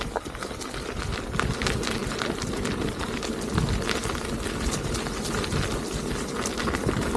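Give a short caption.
Rolling noise of an electric unicycle's tyre with wind on the microphone: a steady rush with a low rumble, peppered with many small crackles and ticks from the path surface.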